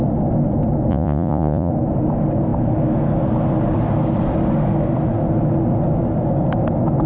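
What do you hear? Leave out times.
Steady, loud wind rush and road rumble on the microphone of a camera riding along on a moving bicycle, with a few faint scattered clicks.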